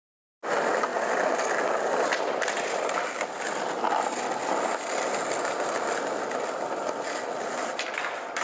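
After a moment of silence, skateboard wheels rolling on pavement, a steady rough rumble with scattered clicks and knocks. Near the end, sharper knocks as the board goes onto a bench.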